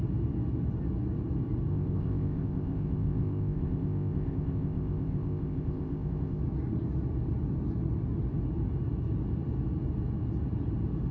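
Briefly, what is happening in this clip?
Steady low cabin rumble inside a Boeing 737 MAX 8 in flight, from its CFM LEAP-1B engines and the airflow along the fuselage, heard from a window seat behind the wing on the approach to landing.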